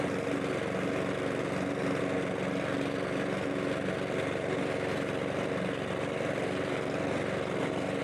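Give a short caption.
A Cobra self-propelled petrol rotary lawn mower with a 173cc engine runs steadily under load while cutting grass in mulching mode, with the deck set to its lowest cutting height.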